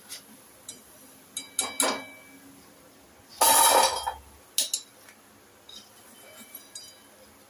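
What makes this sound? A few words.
strainer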